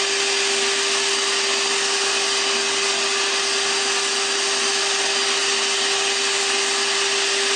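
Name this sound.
vacuum cleaner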